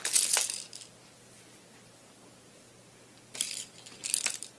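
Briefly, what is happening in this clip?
Scattered bursts of rustling and crinkling handling noise from a baby being moved about on a quilt and handling plastic toys.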